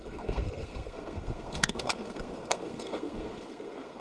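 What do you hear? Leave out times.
Small sea waves washing against the rocky shore, a steady wash of water.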